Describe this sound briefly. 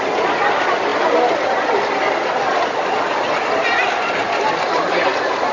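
Battery-powered Plarail toy trains running along plastic track with a steady clatter, over the chatter of children and other voices.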